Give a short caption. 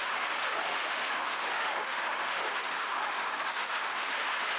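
Steady rushing, crackling wind and road noise on a phone microphone carried on a moving scooter.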